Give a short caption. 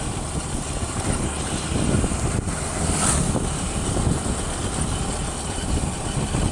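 Steady wind rumble on the microphone mixed with the motorcycle's engine and tyre noise while riding along a road.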